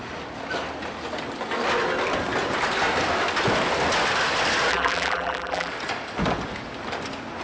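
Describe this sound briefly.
Demolition of a concrete high-rise: a heavy machine's diesel engine drones steadily under repeated cracking and clattering of breaking concrete and falling debris.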